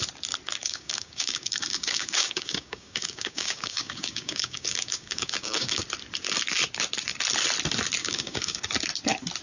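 Foil wrapper of a Magic: The Gathering booster pack being torn open by hand: dense crinkling and crackling throughout, with a louder crackle about two seconds in.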